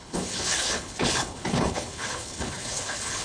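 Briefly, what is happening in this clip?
Diced onion sizzling in oil in a nonstick frying pan, stirred and scraped with a wooden spatula, with two sharp knocks of the spatula against the pan. The onion is being softened over the heat for a sofrito.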